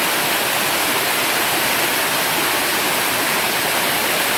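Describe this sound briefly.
Mountain stream rushing over rocks and through small rapids, a steady wash of water noise.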